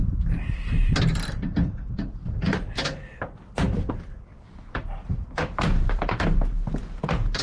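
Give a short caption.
Hand ratchet wrench tightening the bolts that hold solar racking rails down.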